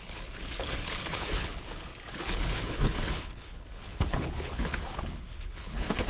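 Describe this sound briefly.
Plastic trash bags and plastic wrap rustling and crinkling as junk is rummaged through and shifted by hand, with scattered knocks of cardboard boxes and other items being moved.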